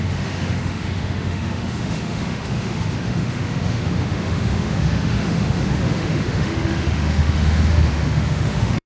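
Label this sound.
engine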